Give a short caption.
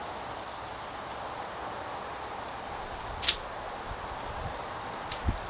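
Scissors cutting black duct tape.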